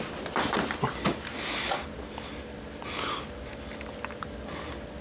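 A cardboard box being handled: a few knocks and short scrapes in the first two seconds, a softer scrape about three seconds in, then faint scattered clicks.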